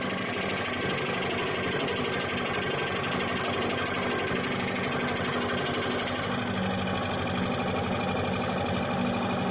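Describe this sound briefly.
Proxxon scroll saw running steadily, its blade going rapidly up and down as it cuts through thin plywood.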